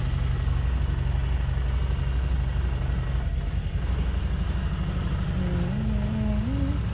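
Harley-Davidson Street Rod 750's V-twin engine running steadily at low revs while the bike is ridden slowly and turned in a tight space.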